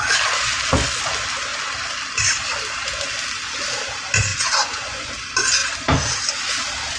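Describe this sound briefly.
Scrambled eggs sizzling in a metal frying pan while a fork stirs and turns them, the fork clicking and scraping against the pan now and then. The eggs are almost cooked.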